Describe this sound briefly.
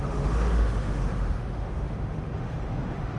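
Road traffic on a city street: a van and cars drive past close by over a steady low rumble.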